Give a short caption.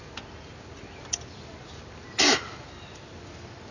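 Scattered light clicks and taps from hand work on car parts.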